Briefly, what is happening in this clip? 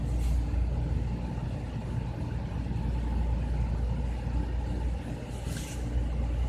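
Steady low background rumble, with a few brief soft hisses.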